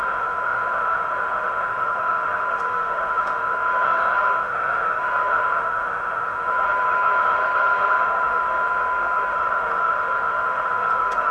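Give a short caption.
Jesan PRO8000 CB receiver's audio output: a steady 1 kHz test tone from a weak signal-generator signal, half buried in receiver hiss, while the IF coils are peaked for best SINAD sensitivity.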